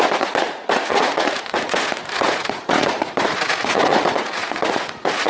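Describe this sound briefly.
A fireworks display.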